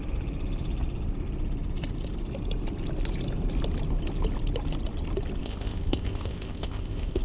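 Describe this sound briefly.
Tap water pouring steadily from a tilted plastic water bottle into a cooler bag of live freshwater prawns.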